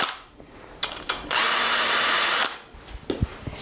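Power drill with a socket spinning main bearing cap bolts out of an engine block. One run stops just after the start. A couple of clicks follow, then a second run of just over a second.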